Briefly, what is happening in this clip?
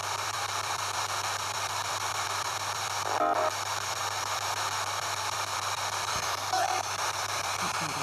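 P-SB7 spirit box sweeping down the FM band, giving a steady hiss of radio static. Brief fragments of broadcast sound break through.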